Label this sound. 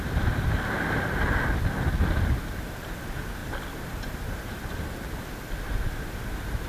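wind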